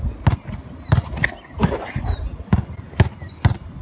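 Basketball being dribbled on the court: a run of sharp bounces, two in the first second or so, a pause, then four more at about two a second near the end.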